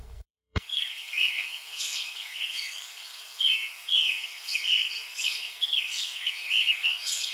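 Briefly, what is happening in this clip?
Birds chirping.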